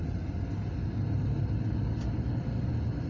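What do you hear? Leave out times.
Cabin noise inside a moving Mercedes-Benz O500 RSD coach.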